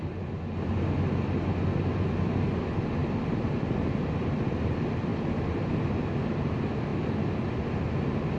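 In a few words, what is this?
car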